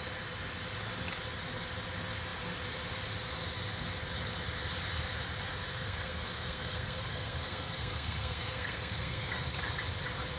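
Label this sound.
steam locomotive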